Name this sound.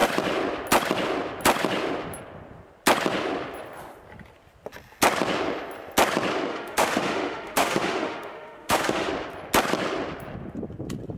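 rifle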